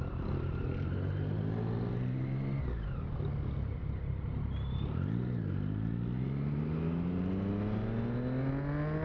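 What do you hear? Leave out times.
Motorcycle engine accelerating from the rider's seat.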